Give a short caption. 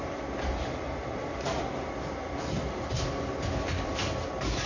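Wooden spatula and chopsticks knocking and scraping against a metal cooking pot. The knocks are irregular.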